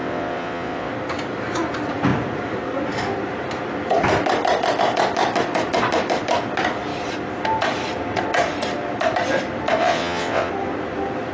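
A metal spoon clinking against a stainless steel jug. There is a quick, even run of taps, about eight a second, for about two and a half seconds, then a few scattered clinks.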